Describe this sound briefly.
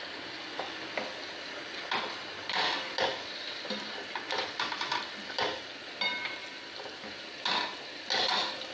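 Sauce sizzling in a frying pan while a spoon stirs it, with irregular knocks of the spoon against the pan, some ringing briefly.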